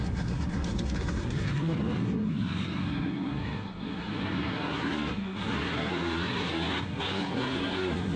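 Off-road race truck's engine revving hard, its pitch climbing and falling again several times over a steady rushing noise.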